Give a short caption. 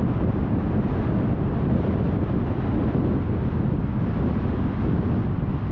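A car driving along a suburban road: steady, low tyre and road noise with wind on the microphone.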